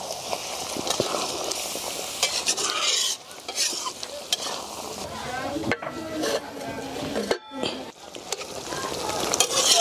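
Thick spinach-and-potato gravy bubbling and sizzling in an iron kadhai, with a steel spatula scraping and clicking against the pan as it is stirred. A short gap breaks the sound about three quarters of the way through.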